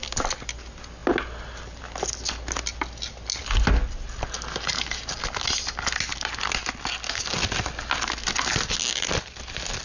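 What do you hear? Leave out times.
Clear plastic shrink-wrap being torn and peeled off a small cardboard product box, crinkling with many sharp little crackles.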